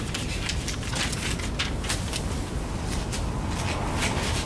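Pages of a Bible being leafed through: faint, irregular paper rustling made of many short, soft crinkles.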